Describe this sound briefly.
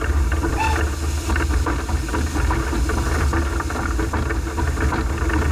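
Cab noise of the Peckett & Sons industrial steam locomotive Ashington No.5 on the move: a loud, steady low rumble with constant rattling and clatter on the footplate.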